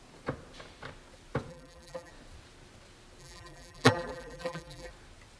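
Scattered light clicks and knocks of parts being handled and worked loose around a C5 Corvette's license plate light housing, with one louder knock with a brief ring about four seconds in.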